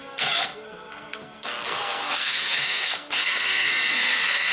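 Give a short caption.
Cordless drill boring into a clay brick: two short bursts of the motor.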